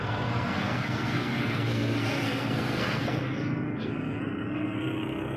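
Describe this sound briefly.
An engine running steadily, a low, even hum.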